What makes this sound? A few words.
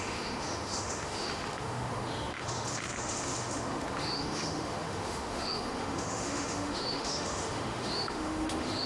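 bird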